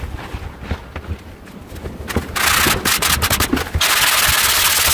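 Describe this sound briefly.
Sandpaper rubbed by hand along an oak tool handle, rasping in long back-and-forth runs with short pauses.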